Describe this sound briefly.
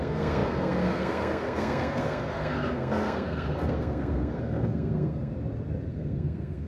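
A Mustang's engine revving hard, rising and falling again and again, with tyres squealing under a dense hiss: a burnout.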